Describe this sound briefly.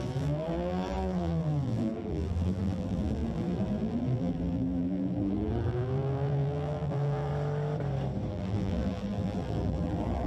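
Several demolition-derby compact cars' engines revving at once, their pitches rising and falling over one another as the cars ram each other.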